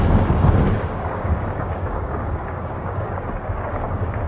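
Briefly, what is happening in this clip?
A deep, thunder-like rumble dying away after a loud boom.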